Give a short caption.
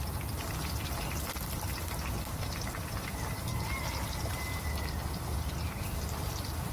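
Onion slices frying in hot oil in a wok: a steady sizzle dense with small crackles and pops, over a steady low rumble. Meanwhile the fried slices are scooped out of the oil with a slotted spoon.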